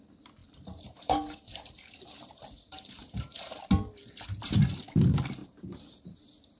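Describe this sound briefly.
Dishes being washed by hand: metal pots, lids and plates clattering and scraping against each other, with water splashing and pouring between the clatters.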